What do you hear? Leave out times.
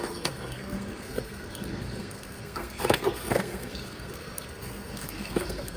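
Charcoal fire burning with open flames in a metal barbecue grill: irregular crackles and pops over a steady hiss.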